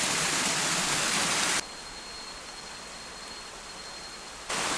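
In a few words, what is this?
waterfall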